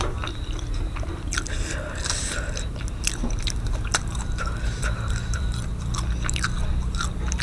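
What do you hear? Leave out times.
Close-miked chewing of spicy fried flat rice noodles (kwetiau goreng), with wet mouth sounds and scattered sharp clicks.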